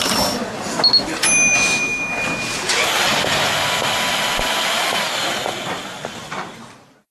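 A dense jumble of voices, clicks and knocks, with a few short steady beeps, fading out near the end.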